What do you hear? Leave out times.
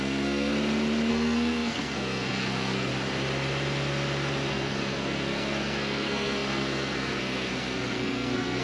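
Motorcycle engine under way, with rushing wind.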